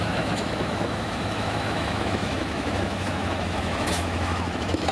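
Diesel pickup truck engine idling with a steady low rumble after a pull. A brief hiss comes about four seconds in.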